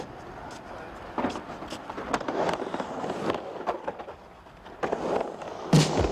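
Skateboard session on a wooden halfpipe: wheels rolling on the plywood ramp with scattered clacks and knocks of boards and trucks, and a loud knock near the end.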